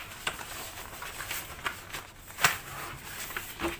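A plastic zip-seal bag and paper sheets rustling and crinkling as a cross-stitch kit is drawn out and laid on a table, with a sharper crinkle about two and a half seconds in.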